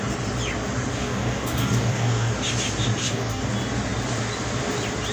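A pencil scratching on drawing paper in a few short, faint strokes over a steady low hum.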